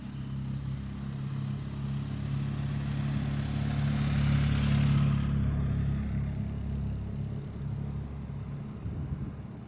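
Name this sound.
vehicle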